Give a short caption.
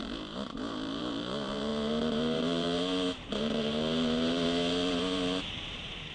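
Dirt bike engine revving up and down as the rider works the throttle over an uneven trail, the revs dropping away briefly several times when the throttle is closed.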